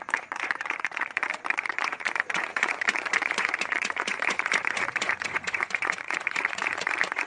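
A group of people clapping their hands continuously, a dense, uneven patter of many claps.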